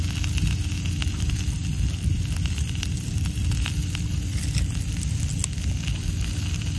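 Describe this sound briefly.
Beef steak sizzling on a small griddle pan over a wood-burning mini stove, with light crackles from the fire, over a steady low rumble.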